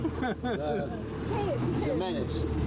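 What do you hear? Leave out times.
A 4x4's engine running steadily as it crawls over a muddy, rutted track, with several people's voices going on over it.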